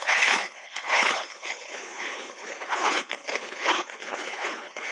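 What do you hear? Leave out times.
Ice crunching and crackling as a matcha-powder-coated block of ice is bitten and chewed.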